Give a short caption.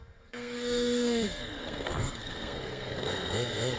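Small fuel-burning model-airplane engine running on the ground.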